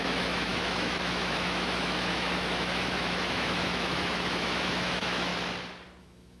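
A steady, loud rushing hiss with a low hum under it. The hiss fades out about five and a half seconds in, leaving the hum.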